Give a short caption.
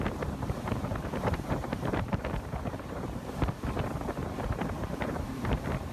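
Speedboat running at speed: wind buffeting the microphone over the steady rush of the engine and the churning wake.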